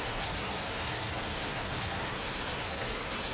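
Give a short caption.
Steady, even hiss with a few faint clicks.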